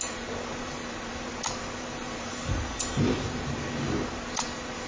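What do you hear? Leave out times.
Computer mouse button clicks, about ten sharp clicks at irregular intervals, some in quick pairs like double-clicks, as windows are opened and resized on screen.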